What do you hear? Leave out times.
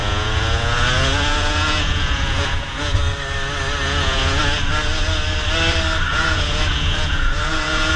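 Racing kart engine heard from on board, its pitch climbing repeatedly as it accelerates and dropping away between climbs, over a low rumble of wind and vibration.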